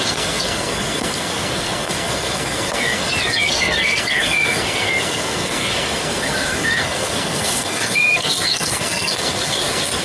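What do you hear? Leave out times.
Birds chirping and singing in open countryside, with a faint steady high tone underneath.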